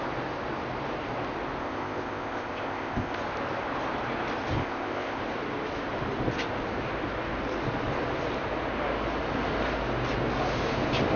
Soundscapes > Urban
Old recording, made probably with phone, during my 2015 January work commute. Part 6: My train This is the moment when my train arrives. You can hear it comming and some loud PA.
train, public